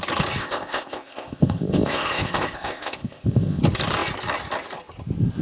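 Briggs & Stratton 190cc flathead engine on a Masport lawn mower being pull-started by hand. There are four pulls on the recoil starter, about one every second and a half. The engine cranks but never catches, even with carburettor spray down its intake, because the ignition coil is giving no spark.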